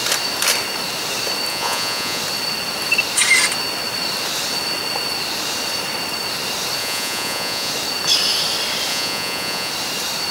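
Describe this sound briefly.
Tropical forest insects calling: two steady high-pitched trills at different pitches that never let up, with a few sharp clicks now and then.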